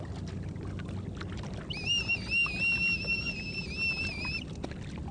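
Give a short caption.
Safety whistle blown in three blasts, each with a warbling trill.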